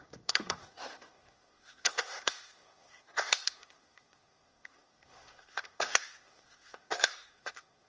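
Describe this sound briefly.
Sponge wet with plastic restorer scrubbing over the plastic housing of a Metabo WB 18 LTX cordless angle grinder in several noisy strokes.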